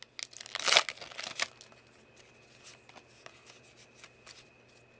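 Foil wrapper of a Pokémon trading card booster pack crinkling as it is pulled open, in two loud bursts at the start and about a second in. Then soft clicks and flicks of the cards being handled and spread out.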